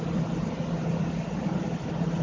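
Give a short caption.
A steady low machine hum over a constant background noise, with no breaks or distinct events.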